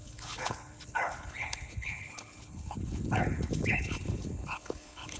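American Bully dog making short high-pitched whines, then a louder stretch of low, rough breathing and grunting about three seconds in as it comes up close.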